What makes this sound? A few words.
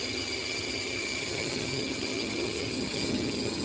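power drill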